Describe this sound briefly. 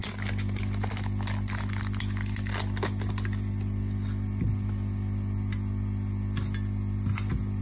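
Steady mains hum under scattered sharp clicks and taps from small parts and a screwdriver being handled on a workbench.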